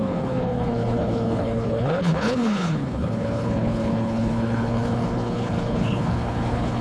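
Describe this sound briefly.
Motorcycle engines of a group ride running at speed, with a steady drone and wind rush. Bikes rev up and down several times.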